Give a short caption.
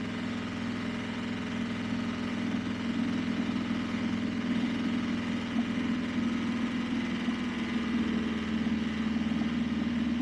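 Scheibe SF-25C Falke motor glider's engine and propeller running steadily in cruise flight, heard from inside the cockpit as a loud, even drone.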